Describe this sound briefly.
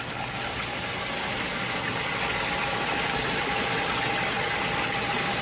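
Water pouring steadily from a pipe spout and splashing into a full trough, an even rushing splash.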